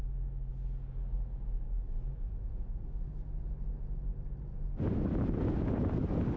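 A low engine hum with a steady drone that steps up in pitch about two and a half seconds in. About five seconds in it switches abruptly to loud wind rushing over the microphone.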